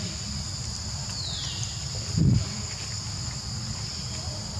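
Insects droning steadily at two high pitches, over a low rumble, with one dull low thump about two and a half seconds in.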